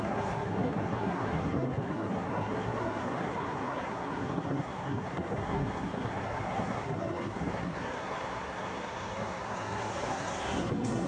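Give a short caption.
Loud, continuous jet engine noise from four-engine airliners. A Boeing 747 lands and rolls out.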